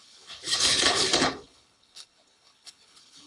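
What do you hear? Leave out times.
A spoon stirring and scraping a dry rice-and-vermicelli mix as it browns in butter in a skillet, with scattered light clicks against the pan.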